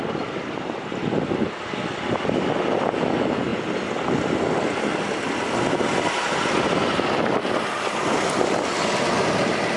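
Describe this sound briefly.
Road traffic: semi trucks and cars passing, with tyre and engine noise.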